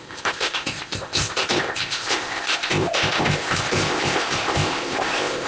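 Black plastic bag rustling and crackling as it is handled and pulled around a potted fig bonsai, with irregular crinkles and light knocks against a cardboard box.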